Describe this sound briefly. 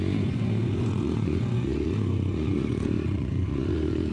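YCF pit bike's single-cylinder four-stroke engine running at low trail speed, its pitch rising and falling repeatedly as the throttle is opened and closed, with chassis rattle.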